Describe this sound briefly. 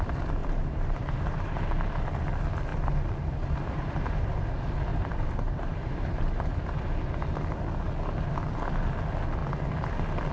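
Wind buffeting the microphone of a camera on a moving bicycle: a steady, fluctuating low rumble that runs without a break.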